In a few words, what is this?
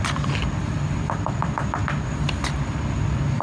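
stir stick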